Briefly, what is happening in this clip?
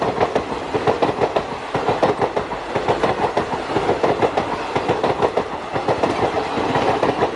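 An express passenger train hauled by a WAP7 electric locomotive passes at speed.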